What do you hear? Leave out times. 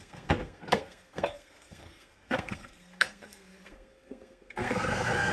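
Knocks and clatter of a blender jug and bowl being handled and filled.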